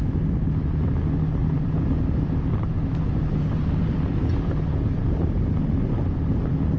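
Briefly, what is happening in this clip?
Motorcycle engine running at a steady cruising speed, a constant low hum under road and wind noise.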